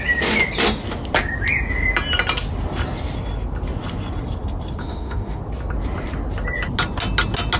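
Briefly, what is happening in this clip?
Sharp metallic clicks and taps of bicycle parts being handled and fitted, as the rear derailleur and rear wheel go onto the frame.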